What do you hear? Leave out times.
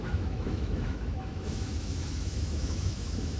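Open passenger car of a park railroad train rolling along the track.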